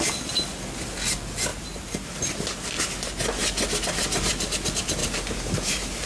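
Cloth rubbing and scrubbing over a Glock pistol slide, wiping off fouling loosened by cleaner: faint, quick scratchy strokes that come thicker about three to four seconds in.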